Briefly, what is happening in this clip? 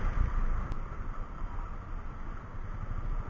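Ride noise from an action camera on a moving vehicle in slow traffic: a steady low, uneven rumble of wind buffeting on the camera's microphone mixed with engine and road noise.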